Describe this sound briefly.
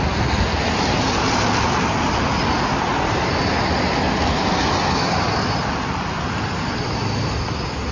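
Street traffic on rain-wet roads.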